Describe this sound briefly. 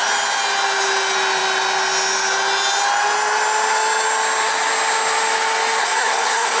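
Wood router running at high speed with a steady whine, cutting into a wooden lathe blank.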